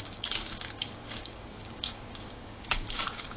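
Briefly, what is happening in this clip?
Foil wrapper of a Clearly Donruss basketball card pack crinkling and being torn open by hand: faint crackling.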